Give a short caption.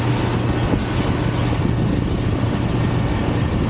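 Suzuki outboard motor running steadily at cruising speed, with water rushing along the hull and wind buffeting the microphone.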